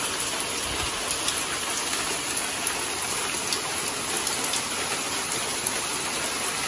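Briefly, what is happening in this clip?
Steady rain falling and pattering on nearby surfaces, with now and then a sharper drip.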